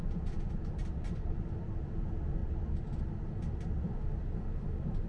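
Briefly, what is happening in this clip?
Steady rumble and rail noise heard inside the cabin of a Kamui limited express electric train running at speed.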